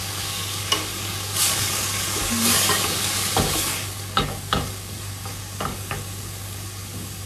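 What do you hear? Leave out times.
Chopped tomatoes, capers and lime sizzling in hot olive oil in a stainless steel frying pan, with a wooden spatula knocking and scraping against the pan as it stirs.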